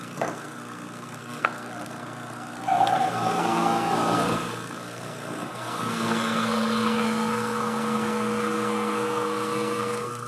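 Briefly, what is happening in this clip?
Champion masticating juicer's electric motor running steadily while frozen banana is pressed through it with the plunger, ground into soft fruit ice cream.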